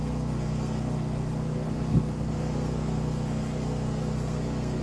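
Champion 7000-watt dual-fuel portable generator running steadily on gasoline under a light electrical load, an even engine hum. There is a brief knock about two seconds in.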